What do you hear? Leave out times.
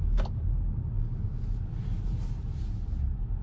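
Cabin sound of a Cupra Formentor 1.5 TSI, a four-cylinder turbo petrol, on the move: steady engine and tyre road noise with a strong low hum.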